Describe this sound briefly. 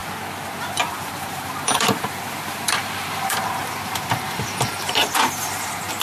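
Light, sparse metallic clicks and taps from the steel work table and its clamp being shifted and set into alignment.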